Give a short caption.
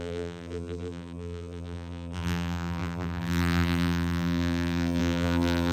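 A single-cylinder motorcycle engine revving and pulling away, its pitch rising and dropping in steps through the gears as it draws off.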